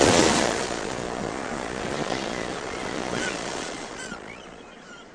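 Ocean surf washing in and slowly fading out, with short high bird calls coming in during the second half.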